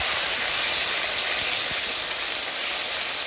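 Ginger and green chilli paste frying in hot oil in a karai, stirred with a spatula: a loud, steady sizzling hiss.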